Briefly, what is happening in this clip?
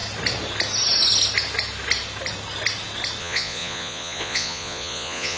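Bird calls over fast, steady high chirping of insects.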